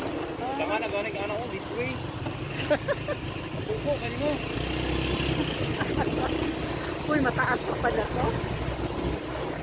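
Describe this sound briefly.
Small motorcycle engine running steadily under way, a continuous low rumble, with people's voices talking over it at times.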